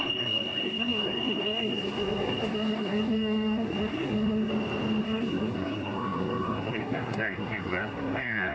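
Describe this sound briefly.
Double-stack container cars of a freight train rolling across a steel trestle bridge: a steady heavy rumble of wheels on rail.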